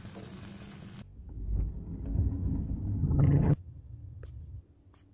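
Semolina chilla batter sizzling on a hot iron tawa for about a second. It then breaks off into a low rumble that grows loudest and cuts off abruptly near the four-second mark, followed by a few faint clicks.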